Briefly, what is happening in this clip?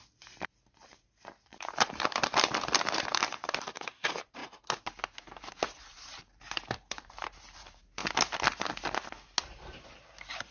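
Paper and clear tape crinkling and tearing as handmade taped paper blind bags are opened and handled, in loud bursts with quieter rustling and small taps between.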